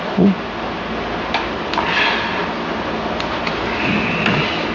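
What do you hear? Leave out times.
Repair handling noise on a canister vacuum: scattered light clicks and taps.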